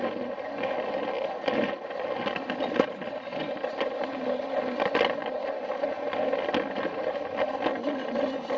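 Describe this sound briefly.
Battery-powered Plarail toy train's small electric motor whirring steadily as it runs along plastic track, with irregular clicks and clacks as the wheels cross track joints and points.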